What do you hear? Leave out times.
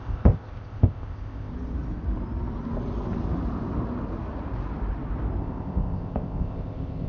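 Road traffic on a city high street: a steady low rumble of engines.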